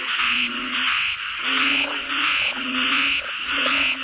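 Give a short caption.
A dense frog chorus: many narrow-mouthed frogs (อึ่ง) and other frogs calling together.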